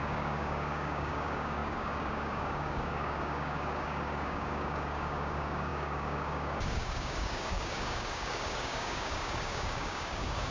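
A ferry's engine running with a steady low hum, heard from the deck as the boat pulls away. About six and a half seconds in it switches abruptly to the rushing, churning water of the ferry's wake, mixed with wind.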